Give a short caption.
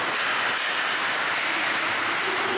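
Ice hockey play: a steady rush of skates on ice, with scattered sharp scrapes and knocks from sticks, puck and boards.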